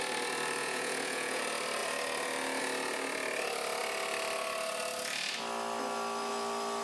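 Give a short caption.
Pneumatic air scraper, an air hammer with a wide flat chisel blade, running hard against steel stair treads as it strips old floor-covering residue down to the metal.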